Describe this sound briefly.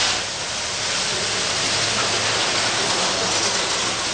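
Freight train passing close by: the GM G22UB diesel locomotive's engine running.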